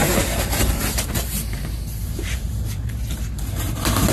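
Box cutter cutting through a corrugated cardboard pallet box, with uneven scraping and rustling of the cardboard and a cluster of sharper knocks about four seconds in.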